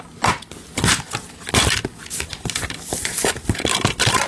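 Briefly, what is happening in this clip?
A plastic DVD case being handled and opened: a run of sharp clicks and snaps mixed with crinkling plastic.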